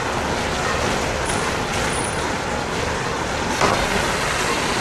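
Steady noise of a chicken processing plant's work floor, an even mechanical din of machinery and ventilation, with one sharp knock a little over three seconds in.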